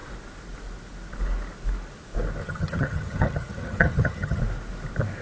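Low rumble with irregular knocks and clicks that grow busier about one and a half seconds in: handling and bumping noise on the action camera as it is moved about among the parked karts.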